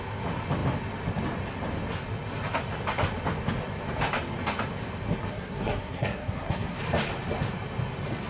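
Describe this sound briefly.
Express train with LHB coaches running at speed, heard through an open coach doorway: a steady rumble of wheels on rail with irregular sharp clicks over rail joints, while another train runs close alongside on the next track.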